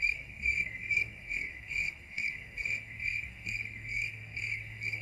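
Insect chirping in an even rhythm, about two and a half high-pitched chirps a second, over a faint steady low hum.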